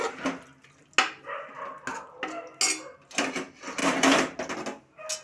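Steel ladle stirring and scraping through a thick curry in a pressure cooker, with repeated metal clinks and knocks against the pot. About three seconds in comes a denser clatter as the pressure cooker lid is handled over the pot.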